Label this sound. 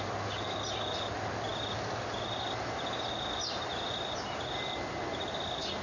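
insect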